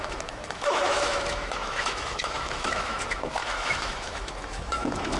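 Badminton doubles rally: sharp racket strikes on the shuttlecock at an irregular pace, with court shoes squeaking on the court mat between them.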